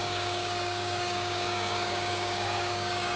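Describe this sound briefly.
Siemens Synchropower vacuum cleaner running with its wand held against a jacket's fur hood and collar: a steady motor whine and rush of air.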